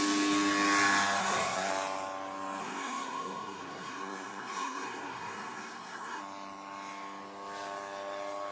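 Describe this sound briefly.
Engine of a large radio-controlled L-19 Bird Dog scale model airplane.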